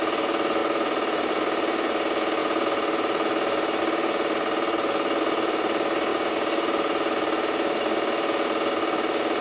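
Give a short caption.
Super 8 film projector running: a steady mechanical hum with several fixed tones over an even hiss, unchanging throughout.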